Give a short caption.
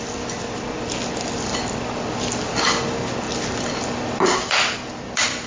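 Metal spoon scraping and clinking against a glass mixing bowl and glass baking dish as a crumbly topping is spooned out over fruit.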